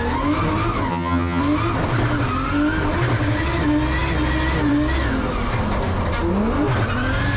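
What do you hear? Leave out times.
Drift car's engine heard from inside the cabin, revving hard.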